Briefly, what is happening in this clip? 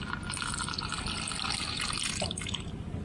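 Water pouring in a thin stream from a plastic jug into a small plastic lid, trickling and splashing.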